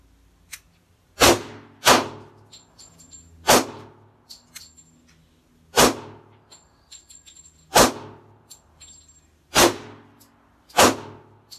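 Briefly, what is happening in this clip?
Pistol shots fired one at a time at a target.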